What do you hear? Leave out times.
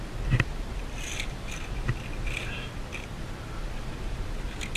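Light metallic clicking and scraping of via ferrata carabiners on the steel safety cable, coming in scattered clusters as the climber moves.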